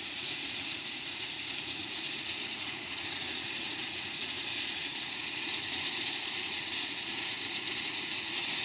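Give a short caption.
Tractor engine running steadily as it drives a mounted reaper cutting standing sorghum (jowar) stalks, the engine and the cutting machinery making one continuous mechanical noise.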